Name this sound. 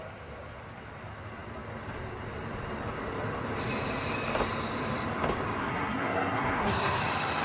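diesel train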